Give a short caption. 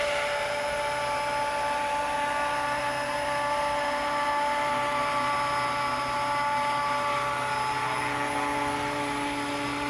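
A 500-size radio-controlled MBB Bo 105 scale helicopter with a four-blade rotor flying, giving a steady mechanical whine with rotor noise.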